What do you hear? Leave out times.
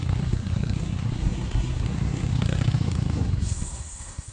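Motorcycle engine running under way, a steady hum mixed with riding noise.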